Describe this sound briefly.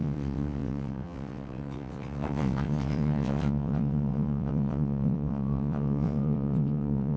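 Tram running along street rails, heard from inside the car: a steady low rumble with scattered clicks from the wheels on the track.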